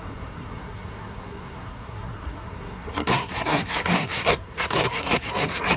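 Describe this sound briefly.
Steady low rumble heard from inside a car cabin.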